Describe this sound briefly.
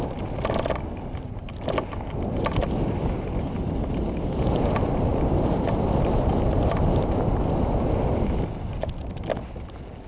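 Wind rushing over a helmet-mounted microphone and mountain-bike tyres rolling on a dusty dirt trail during a downhill run, with many sharp clicks and rattles from the bike over rough ground.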